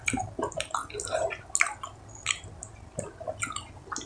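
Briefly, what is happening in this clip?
Close-miked chewing of a mouthful of paratha and curry, full of short wet mouth clicks and smacks.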